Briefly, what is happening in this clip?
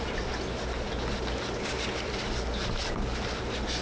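Paper towel rubbing and rustling against a spinning reel's body and handle as the excess old oil is wiped off.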